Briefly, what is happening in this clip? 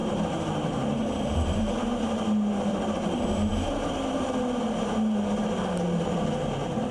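Electric drive motor and drivetrain of a converted Honda CBR600 motorcycle whirring under a few short blips of the throttle, the pitch rising and falling with each blip over a steady high-pitched whine.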